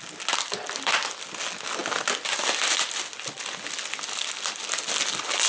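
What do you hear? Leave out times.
Plastic bubble wrap crinkling and crackling irregularly as hands pull it off a small boxed item.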